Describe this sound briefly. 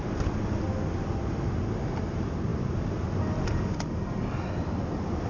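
Steady rushing of flowing river water, with a few faint clicks.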